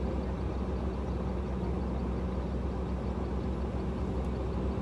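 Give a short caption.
Hydraulic excavator's diesel engine running steadily, a constant drone with a low hum.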